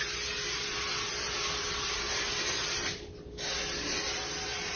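Aerosol cooking spray hissing onto metal baking sheets in two long sprays, with a half-second break about three seconds in.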